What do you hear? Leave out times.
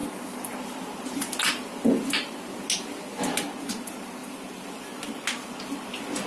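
Metal-tined uncapping fork scraping and lifting wax cappings off a honeycomb frame.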